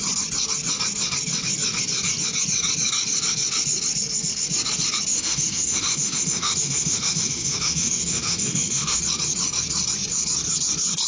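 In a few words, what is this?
knife sharpening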